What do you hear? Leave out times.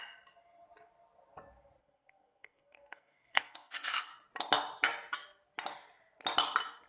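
A spoon clinking and scraping against a bowl as thick strawberry custard is spooned out and spread over cake.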